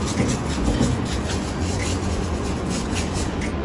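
Stiff bristle brush scrubbing and dabbing watery black paint into the rough, textured surface of a polyester figurine: a quick run of soft scratchy strokes.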